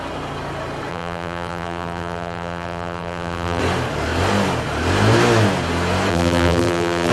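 Motorcycle engine idling, then revved several times in rising-and-falling pulls from about halfway through, the last held for about two seconds before dropping back; the revs push its exhaust through a hose into a flask of solution.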